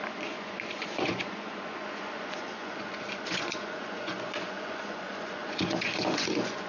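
Handling noise: scattered clicks, taps and short rustles, with a busier flurry about five and a half to six and a half seconds in, over a steady background hiss.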